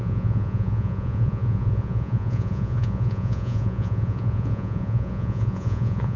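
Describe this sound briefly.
A steady low hum.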